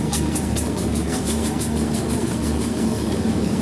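A steady low rumbling hum with a faint steady tone, and over it a fast, even run of thin high ticks, about six a second, dying away after about three seconds.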